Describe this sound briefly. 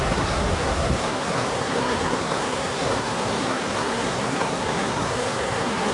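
Shallow, clear stream rushing over boulders and stones in small rapids: a steady, even sound of running water.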